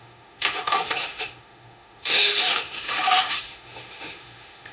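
Metal clanking on a big cast iron dutch oven: two bouts of clattering strikes with a short ring, the second, louder one beginning suddenly about two seconds in.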